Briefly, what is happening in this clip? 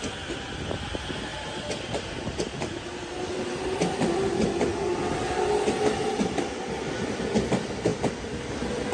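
E231-500 series electric commuter train accelerating away from the platform. Its VVVF inverter traction motors whine in rising tones over a low rumble.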